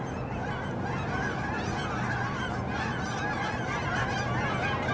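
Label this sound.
bird flock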